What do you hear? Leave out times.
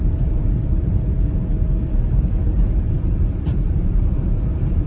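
Steady low rumble of a Boeing 787 Dreamliner heard from inside the economy cabin as it taxis at night, engines at low power with the wheels rolling.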